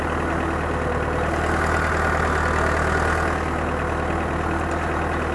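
Ursus C-4011 tractor's two-cylinder diesel running steadily while its manure spreader throws manure out behind it.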